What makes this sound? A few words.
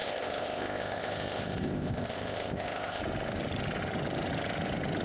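engine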